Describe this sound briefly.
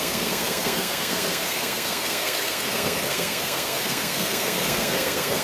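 Steady rushing noise of a tropical storm's heavy rain and wind, heard from under the fabric roof of a retractable-roof greenhouse.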